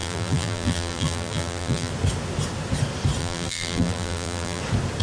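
Lens retaining ring being threaded by hand onto the shutter barrel of a large-format lens: faint, irregular metallic ticks and scrapes from the threads, with one sharper click about three and a half seconds in.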